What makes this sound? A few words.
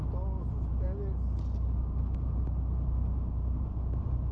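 truck engine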